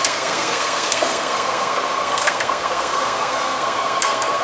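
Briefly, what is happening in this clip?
Sweet potato balls deep-frying in oil in a large stainless-steel wok: a steady sizzle, with a long metal ladle and skimmer scraping and clinking against the wok as the balls are stirred and pressed.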